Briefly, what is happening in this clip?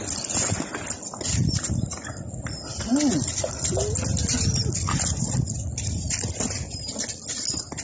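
Two dogs playing and scrabbling on loose gravel, their paws and a person's boots crunching and scuffing the stones.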